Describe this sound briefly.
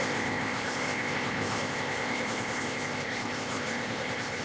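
Clausing metal lathe running under power feed, its carriage carrying a carbide threading insert along the thread on a final pass with no added depth, taking off little or nothing. A steady motor-and-gear hum with a high steady whine.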